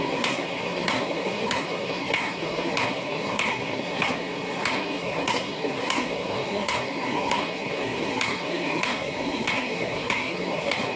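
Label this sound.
hammer on anvil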